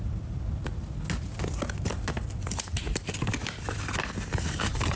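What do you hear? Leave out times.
Silver foil zip-lock pouches being picked up, flexed and handled, crinkling and crackling in several bursts with quieter handling between.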